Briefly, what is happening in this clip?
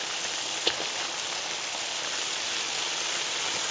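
Braising sauce sizzling in a wide steel wok on the fire, a steady hiss.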